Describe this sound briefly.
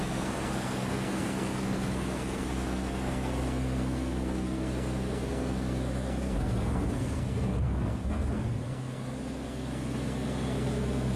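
Diesel engine of a loaded sand barge running steadily at low speed, a deep even drone, over water churning in its propeller wash.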